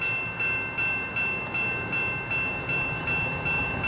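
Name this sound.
crossing bell, locomotive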